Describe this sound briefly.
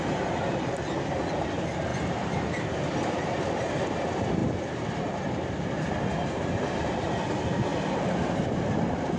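Covered freight wagons of a long goods train rolling past close by: a steady, loud rumble of steel wheels on the rails.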